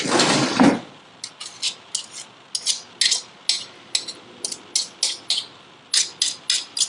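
Metal cutlery clicking together in the hands: a long run of sharp clicks, unevenly spaced at first and quicker, about three a second, near the end. A brief rushing noise comes first.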